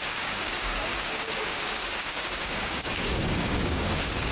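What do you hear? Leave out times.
Heavy rain pouring onto paving stones, a steady hiss of splashing drops.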